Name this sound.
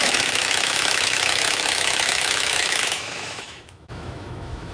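impact wrench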